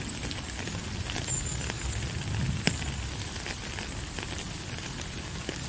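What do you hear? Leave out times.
Rain falling steadily into a puddle and onto a wet gravel path: a fine hissing patter with now and then a single louder drop.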